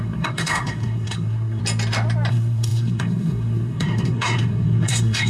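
Irregular metal clinks and taps as the steel caging tool is worked loose and pulled from the back of an air brake spring chamber, over a steady low hum.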